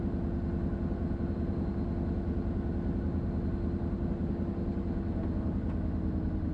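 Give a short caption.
Side-by-side UTV engine running at a steady drone while driving a rough dirt trail.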